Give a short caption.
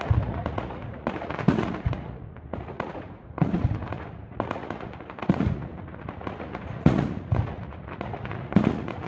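Aerial firework shells bursting in quick succession.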